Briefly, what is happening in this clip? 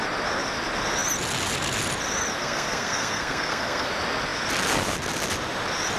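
Steady rush of wind over a Parkzone Radian glider's airframe and its onboard camera microphone in flight, with a thin high whine that wavers up and down in pitch throughout.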